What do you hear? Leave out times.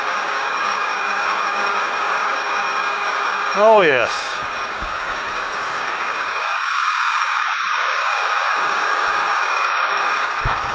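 Precision Matthews PM-1127 metal lathe spinning up with a rising whine.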